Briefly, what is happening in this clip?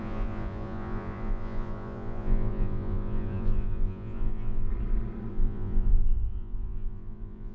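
Microlight aircraft's pusher-propeller engine running at a steady drone, its pitch holding even.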